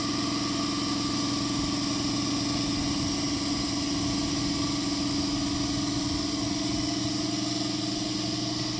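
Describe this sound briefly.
Converted Husky air compressor running steadily, its pump driven by a replacement electric motor as it charges the tank from empty toward 150 psi; the run is smooth.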